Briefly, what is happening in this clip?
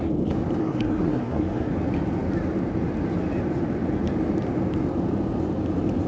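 Steady drone of engine and airflow noise heard inside an Airbus A320's passenger cabin in flight, strongest in its low, deep range.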